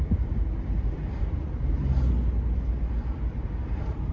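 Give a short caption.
Car driving: a steady low rumble of tyres on the road and the engine, with some wind noise on the microphone.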